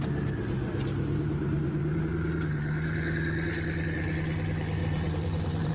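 A car's engine running steadily with a deep, even note.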